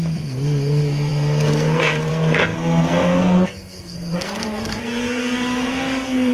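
Suzuki Swift Sport rally cars' four-cylinder engines at high revs as two cars pass in turn. The first car's note holds steady and cuts off abruptly about four seconds in; the second's note climbs, holds, then dips sharply near the end.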